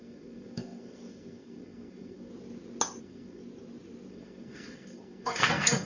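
Sugar poured from a glass bowl into a metal mesh sieve: quiet handling with two light clinks, about a half and two and a half seconds in, and a louder brief clatter just before the end.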